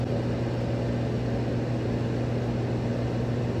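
Steady low background hum with a faint hiss, unchanging throughout, with no other events.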